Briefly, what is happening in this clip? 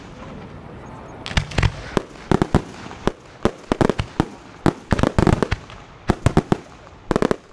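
Aerial firework shells bursting in a display.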